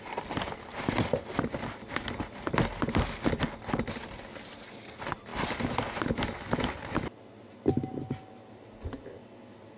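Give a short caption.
Paper towel crinkling and rustling under hands pressing it down over sliced white melon to blot off moisture after its salt-water soak.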